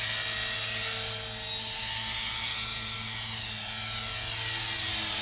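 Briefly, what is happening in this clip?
Align T-Rex 450 Pro electric RC helicopter in flight: the steady whine of its motor and gears with the rotor buzz, swelling and fading as it flies around.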